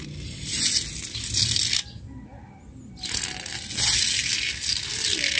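Rexco 70 aerosol spray can hissing in two long bursts, the second longer, as foaming penetrating spray is laid onto carbon deposits on a two-stroke cylinder head to soften them.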